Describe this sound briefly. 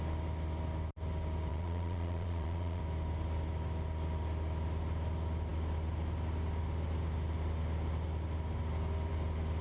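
Single-engine light aircraft's engine and propeller running steadily in cruise, heard as a constant low drone from inside the cabin.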